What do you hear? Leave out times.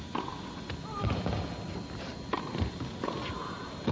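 Tennis rally on an indoor court.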